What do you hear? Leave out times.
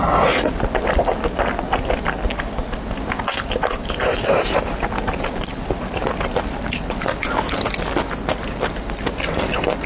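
Close-miked eating of zhajiangmian, thick noodles in black bean sauce: several long wet slurps of noodles.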